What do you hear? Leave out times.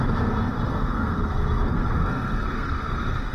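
Motorcycle ride through city traffic: the bike's engine running under wind and road noise.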